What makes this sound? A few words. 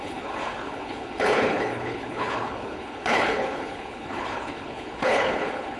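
pile driver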